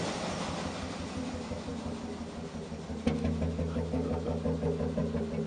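Hot bulb engine running steadily, its exhaust beating in an even rhythm. About three seconds in, the beat becomes louder and sharper, heard at the exhaust pipe outside the wall.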